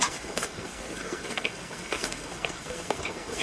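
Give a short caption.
Close-up eating sounds: scattered soft clicks and smacks of chewing a mouthful of chocolate cake, with a spoon scooping cake from a paper cake box.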